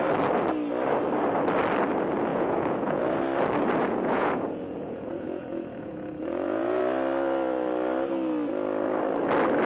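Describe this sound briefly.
Small off-road vehicle engine running under load, its revs rising and falling again and again as it rides over sand, with wind rushing over the helmet-mounted microphone.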